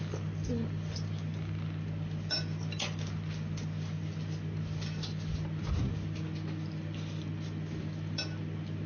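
Cutlery and dishes clinking: a few sharp clinks of a spoon against tableware, the loudest about five and a half seconds in, over a steady low hum.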